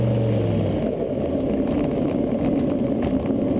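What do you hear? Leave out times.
Supercharged funny car engine heard from the cockpit as the car slows after its run.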